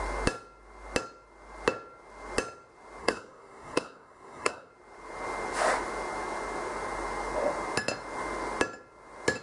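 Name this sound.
hammer on anvil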